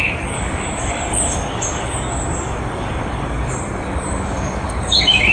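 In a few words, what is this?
bird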